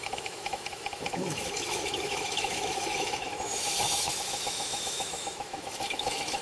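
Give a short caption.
Scuba diver's regulator breathing underwater, heard from the camera's position.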